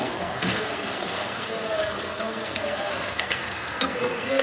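Pakoras deep-frying in hot oil in a kadhai, sizzling steadily, while a perforated slotted spoon stirs and turns them, with a few short scrapes of the spoon near the start and again about four seconds in.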